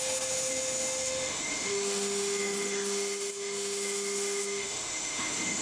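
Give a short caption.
Electrosurgical unit's activation tone.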